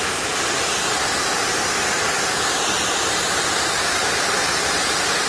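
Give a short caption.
Shequaga Falls, a tall waterfall partly sheathed in ice, pouring with a steady, even rush of falling water.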